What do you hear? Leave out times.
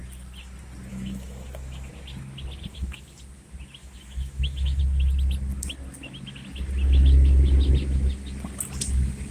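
Ducklings peeping in long runs of short high peeps, with water splashing a few times as a duckling dives and bathes in a shallow pool.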